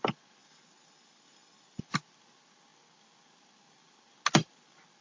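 Computer mouse clicking: a single click, then three quick pairs of clicks spread over a few seconds.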